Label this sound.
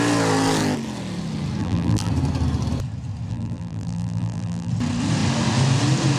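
race car engine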